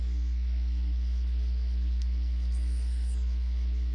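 Steady low electrical mains hum in the audio chain, with a few fainter steady overtones above it and light hiss. It does not change at all.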